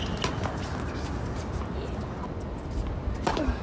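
Tennis balls struck by racket strings: a light pop about half a second in, then a sharp, louder crack of a flat serve about three and a half seconds in, over a steady low background noise.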